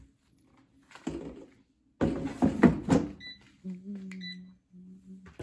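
Santoku knife crunching through the crackling skin of roasted pork belly on a wooden cutting board, with a loud crackly stretch about two seconds in. A low steady hum follows near the end.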